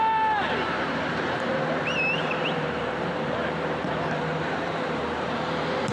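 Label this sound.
shouting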